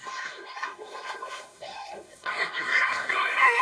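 Indistinct chatter of several voices, children among them, louder in the second half.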